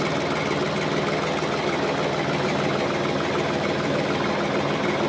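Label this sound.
engine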